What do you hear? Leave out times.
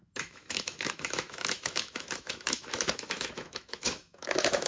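Plastic toy packaging, a bag and a clear plastic tray, being handled and opened by hand: dense crackling and crinkling in irregular bursts.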